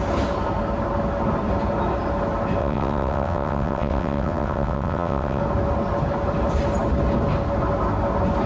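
Tenryu Hamanako Railroad diesel railcar running, heard from inside the car: a steady engine rumble with a held tone over it and a few faint clicks from the wheels on the track.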